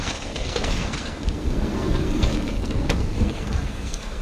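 Mountain bike riding down dirt singletrack: wind buffeting the microphone over a steady rumble of tyres on the trail, with a few sharp clicks and knocks as the bike rattles over bumps.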